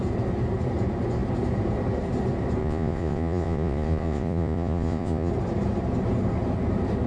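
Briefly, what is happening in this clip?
ČD class 854 diesel-hydraulic railcar under way, heard from the driver's cab: a steady engine drone mixed with wheel and rail noise, with no marked change throughout.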